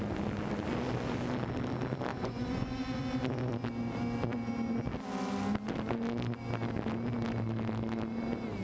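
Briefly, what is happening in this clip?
DJI Phantom 2 quadcopter's four motors and propellers buzzing in flight, picked up by its onboard camera, with wind hiss.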